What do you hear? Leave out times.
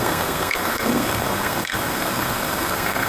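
Cats grooming: scattered short, sharp licking clicks and smacks, irregularly spaced.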